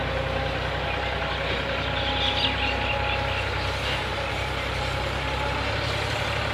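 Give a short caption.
Steady machine running: a low rumble under a whine of several pitches.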